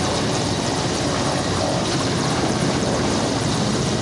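Mi-17 military transport helicopter flying low and close: steady, loud rotor and engine noise with no change in level.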